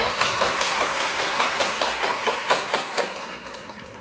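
Rapid hand clapping, about six claps a second, with a voice over it. The clapping starts about half a second in and dies away near the end.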